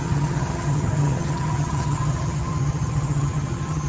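A small engine running steadily with a low, evenly pulsing rumble.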